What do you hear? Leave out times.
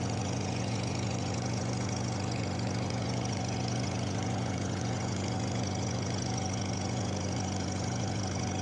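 1950 Farmall Cub's four-cylinder flathead engine pulling the tractor along in third gear.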